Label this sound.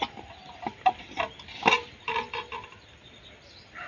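rooster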